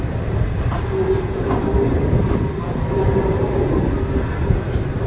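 Streetcars rolling slowly along the track, one towing the other: steel wheels rumble on the rails with scattered clicks from the rail joints. A steady whining tone holds from about half a second in until near the end.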